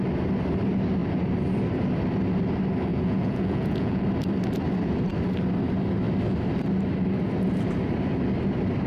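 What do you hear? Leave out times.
Jet airliner cabin noise at cruise: engines and airflow make a loud, steady drone with a low hum running through it.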